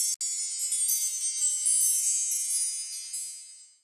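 Soft, high-pitched chimes ringing, many struck notes overlapping and dying away shortly before the end.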